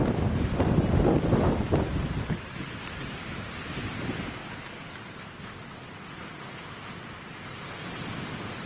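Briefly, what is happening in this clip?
Strong gusty wind buffeting the microphone with a loud low rumble.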